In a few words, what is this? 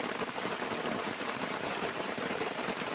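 rain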